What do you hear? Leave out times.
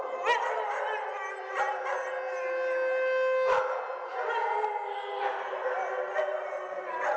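Several dogs howling together, with sharp yips and barks throughout, set off by an outdoor warning siren test.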